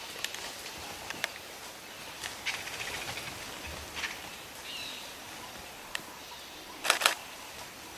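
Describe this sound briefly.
Vultures squabbling at a carcass: scattered short, harsh calls and scuffles with wing flaps.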